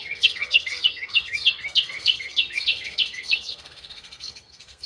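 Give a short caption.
House sparrows chirping.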